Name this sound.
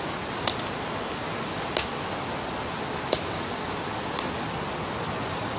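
stone knapping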